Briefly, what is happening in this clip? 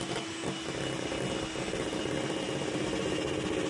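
Electric hand mixer whipping double cream with powdered sugar in a glass bowl until thick.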